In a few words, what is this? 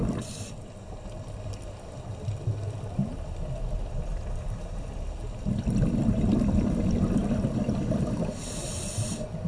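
scuba regulator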